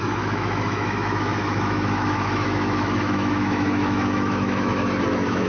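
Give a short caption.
Fiat 640 tractor's diesel engine running steadily at about 1600 rpm under load, driving a Shahbaz thresher through its PTO shaft.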